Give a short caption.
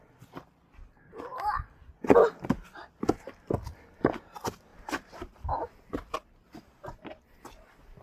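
Shoes stepping and scuffing on sandstone steps and crunching dry leaves during a climb: a string of short clicks and scrapes, with a small child's brief grunts a few times.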